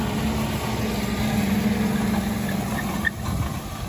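John Deere 6215R tractor's six-cylinder diesel engine running steadily as it pulls a four-leg strip-till cultivator through the soil, easily handling the light load. It grows louder as the tractor passes close and falls away near the end.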